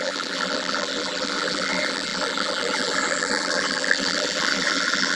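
Steady hiss-like noise from an old camcorder tape's soundtrack playing through a television speaker. It cuts off suddenly near the end.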